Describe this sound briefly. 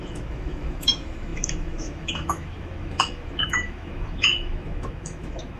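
A person eating: chewing, with scattered short clicks and clinks of a metal spoon and fork against a bowl.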